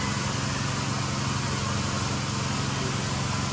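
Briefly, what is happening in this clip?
A small engine running steadily: an even low hum under a wide hiss that does not change.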